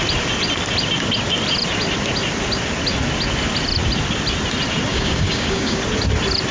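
Open-air ambience with a small creature's short high chirp repeating a little over twice a second, a slightly louder, longer call about every two seconds, over a steady high background trill. Wind rumbles on the microphone.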